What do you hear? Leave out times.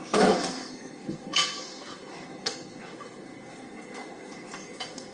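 Clatter of kitchen containers handled on a counter while milk is measured out.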